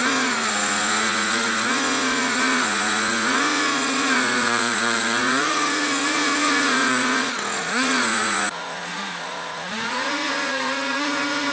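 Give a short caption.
Husqvarna two-stroke chainsaw ripping lengthwise along a log, the engine running near full throttle. Its pitch sags and recovers again and again as the chain bites into the wood and is eased off.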